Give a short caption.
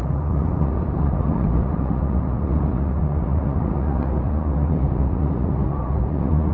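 Volvo truck's diesel engine and road noise droning steadily inside the cab while cruising on the highway.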